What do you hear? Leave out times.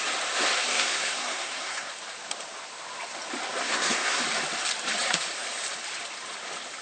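African elephants wallowing in a muddy waterhole: wet sloshing and splashing of mud and water, rising and falling in two louder stretches.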